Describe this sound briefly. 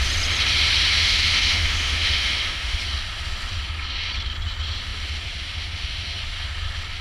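Wind buffeting the microphone, with the hiss of skis scraping over snow that swells and fades several times.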